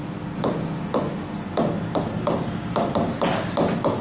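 Writing on a board: short scratching strokes and taps of the writing tip, sparse at first, then coming quickly, several a second, in the second half.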